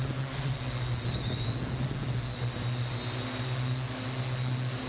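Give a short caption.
Parrot AR.Drone quadcopter in flight, heard from on board: its four motors and propellers running with a steady loud buzz and a high whine that rises and falls slightly as the throttle changes.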